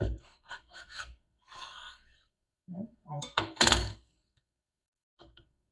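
Chef's knife sawing through a slab of sun-dried beef on a wooden cutting board, several short scraping strokes with the blade knocking the board, the loudest knock about three and a half seconds in. After that only a faint click.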